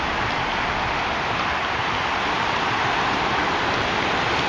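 Small ocean waves breaking and washing up on a sandy beach, a steady, even hiss of surf.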